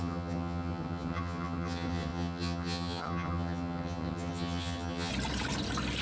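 Unsweetened soy milk poured from a carton into a deep, empty metal pot: a steady splashing stream that grows brighter as the pot fills. A few clicks near the start, and one sharp tick about three seconds in.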